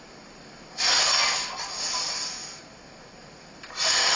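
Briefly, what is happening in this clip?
A weightlifter breathing forcefully through the mouth during barbell box squat reps.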